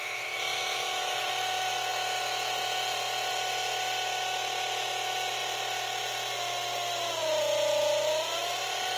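Small electric gear oil pump with brass gears running at 25 volts: a steady whine. It is pulling motor oil aerated by air drawn in through unsealed suction-side hose joints. Near the end its pitch sags for about a second, then comes back up.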